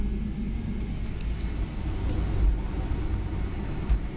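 Boeing 757-300 airliner cabin noise: jet engines running with a steady low rumble and occasional thumps as the aircraft rolls on the runway. A steady hum in the rumble fades about a second in.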